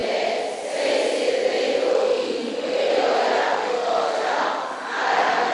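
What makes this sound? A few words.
group chanting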